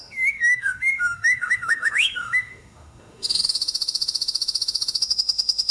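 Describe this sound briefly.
White-rumped shama (murai batu) singing continuously and loudly. Long, fast, high trills alternate with runs of quick falling chirps and sharp downslurred whistles.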